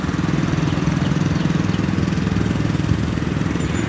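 Motorcycle engine running at a steady, rapid beat as the bike rounds a hairpin bend, a little quieter in the second half.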